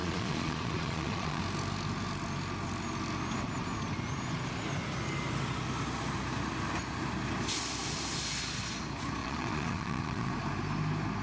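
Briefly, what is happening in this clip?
Heavy diesel earthmoving machinery running steadily.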